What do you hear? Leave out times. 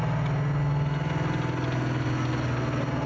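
Armoured tracked vehicles with their engines running, mixed with gunfire and blasts.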